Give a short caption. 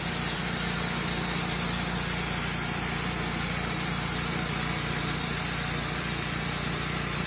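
Wood-Mizer LT35HD portable bandsaw mill's engine running, with a couple of clicks.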